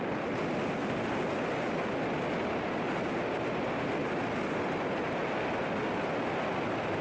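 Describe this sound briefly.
Steady wind rushing over the camera microphone during a tandem parachute descent under an open canopy.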